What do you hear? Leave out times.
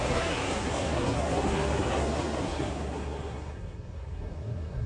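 Loud, steady rush of a bus's engine rumble and tyre noise on a wet road, heard from inside the moving bus.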